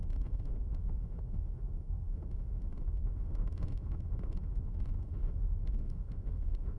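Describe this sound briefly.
Car driving over a cobblestone street, heard from inside the cabin: a steady low tyre rumble with a scatter of small clicks and knocks.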